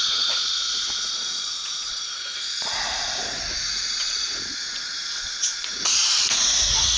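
Steady hiss of dental equipment running, louder and brighter from about six seconds in, with a few sharp clicks shortly before and after.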